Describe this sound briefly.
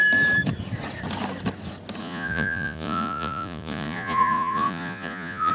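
A utility knife cutting into a cardboard box with a low, rough scraping and faint clicks.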